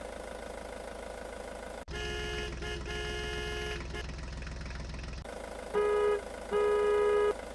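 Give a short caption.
Vehicle horn honking over a steady engine rumble.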